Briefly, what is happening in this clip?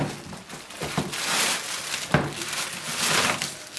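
Thin plastic packaging bag crinkling and rustling as it is pulled off a new inkjet printer, with knocks and clicks of the packaging being handled.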